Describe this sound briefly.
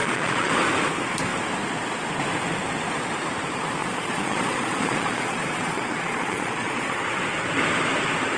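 Steady rush of water flowing over the rocks of a shallow stream.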